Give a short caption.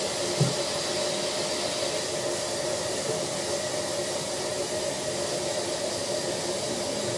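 Dental suction running steadily.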